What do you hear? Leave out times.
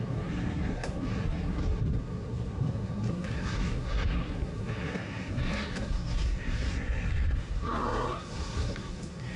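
Wind rumbling on the microphone while someone moves on foot through snowy young birch woods, with uneven knocks and rustles from steps in the snow and twigs brushing past.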